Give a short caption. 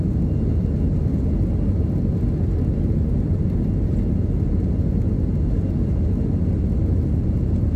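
Jet airliner's engines running as it moves along the runway, heard from inside the cabin over the wing: a loud, steady, deep rumble.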